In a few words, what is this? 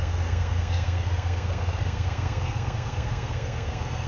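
truck engine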